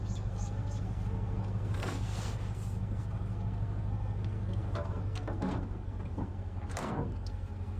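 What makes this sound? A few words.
vehicle engine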